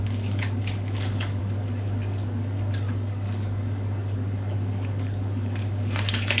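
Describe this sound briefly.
A steady low hum under faint clicks and rustles from chewing a blueberry muffin and handling its paper case.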